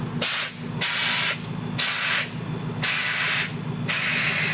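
Air suspension dumping air to lower the truck: the valves release air in four or five hissing bursts, about one a second, over the steady hum of the idling engine.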